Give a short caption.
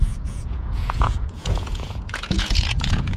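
Aerosol spray-paint can hissing in a string of short bursts.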